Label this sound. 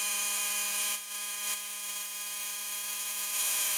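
air tool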